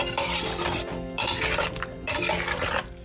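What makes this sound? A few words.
spatula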